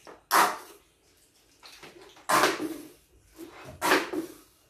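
Three short clatters of tableware, plates and cutlery knocking and scraping on a dining table, spaced about two seconds apart.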